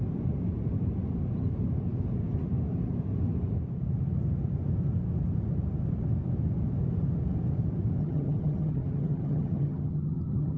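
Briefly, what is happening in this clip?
Steady low cabin noise of a Boeing 777 airliner in flight: engines and rushing air heard from inside the passenger cabin. Its tone shifts slightly a few times.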